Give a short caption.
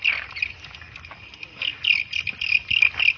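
Birds chirping and squawking in rapid clusters of high notes, with faint clicks from a dog eating rice off a plastic plate.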